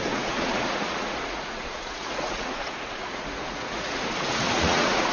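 Choppy sea water washing and splashing, a steady rushing noise that grows louder near the end.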